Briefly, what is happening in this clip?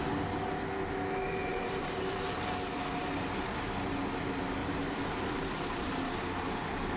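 Class 172 Turbostar diesel multiple unit running at the platform.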